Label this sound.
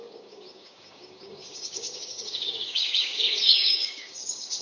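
bird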